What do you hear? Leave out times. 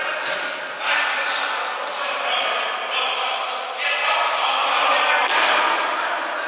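A futsal ball being kicked and bouncing on a wooden sports-hall floor, echoing in the large hall.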